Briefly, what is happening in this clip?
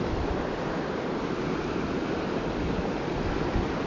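Small mountain creek running steadily over rocks in a shallow riffle, an even rushing.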